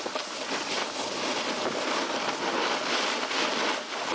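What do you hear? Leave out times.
Snowboard sliding and carving down groomed snow: a steady, loud scraping hiss with frequent short rattles as the board chatters over the surface.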